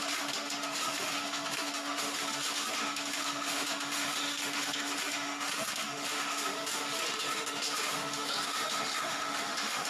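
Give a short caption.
Dry areca nut dehusking machine running.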